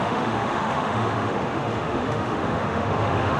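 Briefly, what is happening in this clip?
Slow-moving motorway traffic: a steady wash of tyre and engine noise from a column of cars.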